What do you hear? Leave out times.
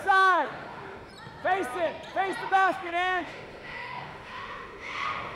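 Basketball game play on a hardwood gym floor: a ball dribbled, sneakers squeaking in short, quick bursts as players cut and stop, and players and spectators calling out.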